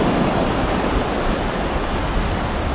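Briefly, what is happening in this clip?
Ocean surf breaking and washing up the beach.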